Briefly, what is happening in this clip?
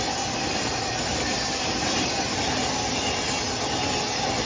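A train of BTPN oil tank wagons running past at speed close by.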